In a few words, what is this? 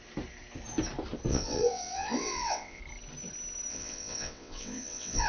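dog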